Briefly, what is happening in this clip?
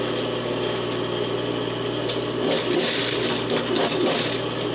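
Singer industrial sewing machine stitching through a folded knit waistband in three short runs.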